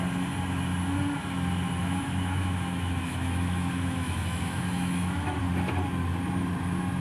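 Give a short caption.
Heavy diesel engines of a Hyundai 480LC-9S crawler excavator and Caterpillar 740 articulated dump trucks running steadily while the excavator digs and loads sand.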